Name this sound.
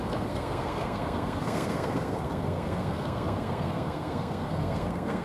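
wind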